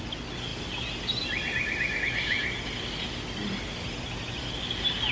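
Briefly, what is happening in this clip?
Wild birds calling over outdoor ambience.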